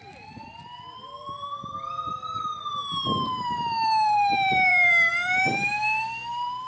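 Police motorcycle siren in a slow wail, rising and falling in pitch and growing louder as it approaches, loudest about four and a half seconds in.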